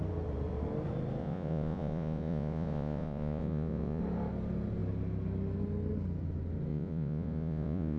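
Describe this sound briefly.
Yamaha Tracer 7's parallel-twin engine, fitted with an aftermarket DSX-10 exhaust, pulling at low road speed. Its note rises and falls with throttle and gear changes.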